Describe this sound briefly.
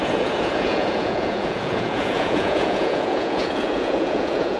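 A train running along the track, a loud, steady rumble of wheels on the rails.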